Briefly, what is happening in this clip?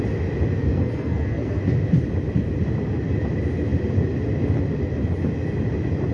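Passenger train running through a railway tunnel, heard from the open coach doorway: a dense, steady rumble of wheels on rail with brief high squeals now and then.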